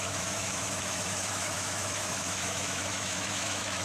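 The engine of a 26-foot motorboat running steadily underway: an even low drone with water and wind hiss over it.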